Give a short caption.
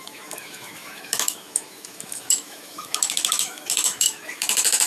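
Hand mallet striking a wood-carving chisel, with repeated sharp taps in short irregular clusters and brief pauses between them as the chisel is driven into soft wood.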